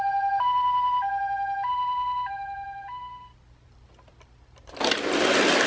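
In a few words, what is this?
siren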